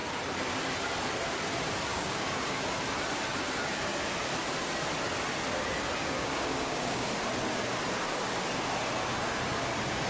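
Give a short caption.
Steady rush of falling, splashing water from an indoor water park's artificial rock waterfall, a loud even hiss that holds without a break.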